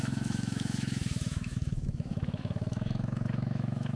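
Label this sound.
engine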